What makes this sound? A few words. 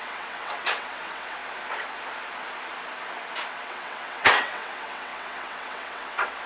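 pressurized hiss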